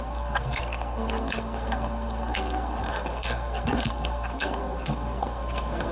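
A person chewing barbecued rib meat, with short sharp mouth clicks about once a second over a quiet background.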